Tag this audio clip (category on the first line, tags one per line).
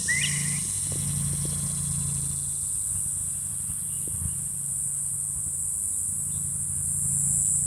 Sound effects > Animals
gamefowl
gamebird
field-recording
fowl
quail
bird
bobwhite